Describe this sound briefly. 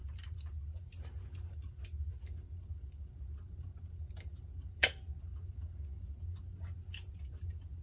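Scattered small metallic clicks and taps of vise-grip pliers gripping a clock's set-knob stem while the knob is unscrewed.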